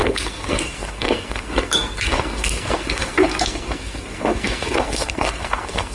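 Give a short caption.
Several people biting and chewing fresh leaf wraps of lettuce and other raw greens with rice and duck bulgogi: close, wet chewing with frequent crisp leafy crunches.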